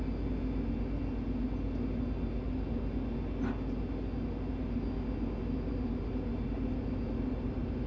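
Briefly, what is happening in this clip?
Steady drone of a moored ferry's machinery: a low hum with a few held tones over a rumble, unchanging.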